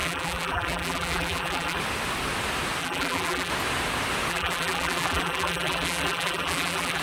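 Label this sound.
rain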